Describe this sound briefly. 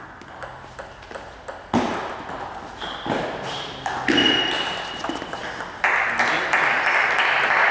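Table tennis balls clicking off bats and tables in a sports hall, with several short high ringing pings. Two longer spells of even crowd noise rise over it.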